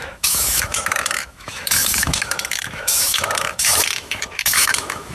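Aerosol spray paint can hissing in several short bursts, with clicking between them.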